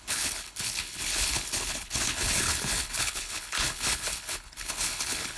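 Plastic bubble wrap packaging crinkling and crackling as it is handled and pulled out of the shipping box, in a quick irregular run of small crackles.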